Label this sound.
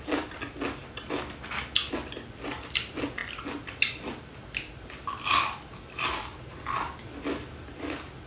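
chewing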